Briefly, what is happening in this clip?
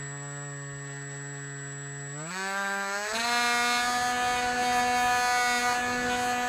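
Brushless outrunner electric motor (Hawking 2826, 2200 Kv) driving a 6x4E APC pusher propeller on an AXN Floater-Jet RC plane, heard from a camera on board. It spools up sharply to a steady whine.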